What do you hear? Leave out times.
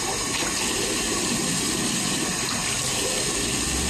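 Bathroom tap running into a sink while someone washes their face. Quieter water and handling sounds with a few sharp clicks come first.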